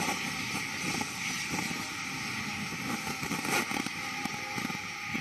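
Steady rain and wind noise, with a military band playing a national anthem faintly underneath.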